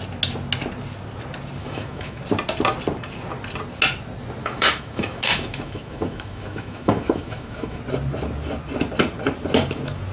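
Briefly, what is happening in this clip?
Hand screwdriver working screws out of a red plastic electric blower housing, with irregular clicks and knocks of the screwdriver, loose screws and plastic parts handled on a wooden workbench.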